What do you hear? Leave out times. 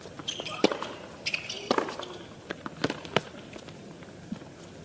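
Tennis rally on a hard court.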